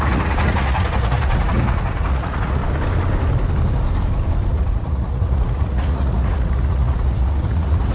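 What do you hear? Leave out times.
Street traffic noise: a steady low rumble with vehicles passing now and then.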